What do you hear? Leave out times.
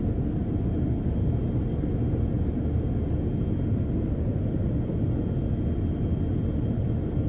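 Steady cabin rumble and roar of a Boeing 787-8 in its climb after takeoff, from its two GEnx-1B turbofan engines and the airflow, heard inside the cabin over the wing.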